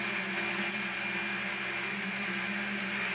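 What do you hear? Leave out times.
GOMACO slipform concrete paver running, a steady mechanical hum with a few held tones that never change.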